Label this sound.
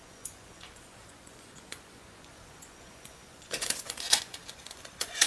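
knife cutting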